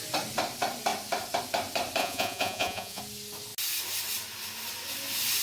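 A quick run of evenly spaced scraping strokes, about five a second, then after an abrupt cut a steady hiss of steam from a pressure cooker on a gas stove, swelling near the end.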